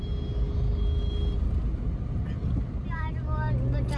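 A moving car's steady low road and engine rumble, heard from inside the cabin.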